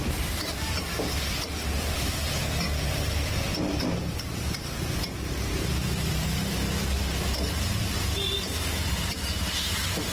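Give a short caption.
Sliced beef stir-frying in a wok over a gas burner: steady sizzling, with the metal spatula scraping and knocking against the wok as the meat is tossed, over a constant low rumble.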